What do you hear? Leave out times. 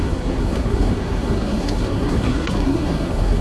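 Steady road and engine noise of a car driving slowly on a paved road, heard from inside the cabin, with a few faint ticks.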